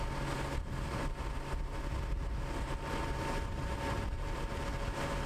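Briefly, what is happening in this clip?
A 2004 Freightliner FL80's Cummins ISC diesel runs steadily while the hydraulic hoist raises the dump body.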